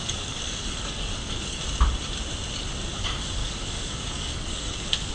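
Food sizzling steadily in a frying pan, with a few light clicks and a soft knock about one and a half seconds in as the pieces are turned in the pan.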